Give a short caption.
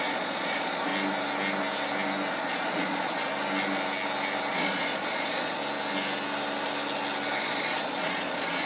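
Percussive massage gun running steadily with a constant motor hum.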